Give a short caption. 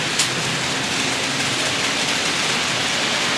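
Steady rushing hiss of model trains running on a model railway layout.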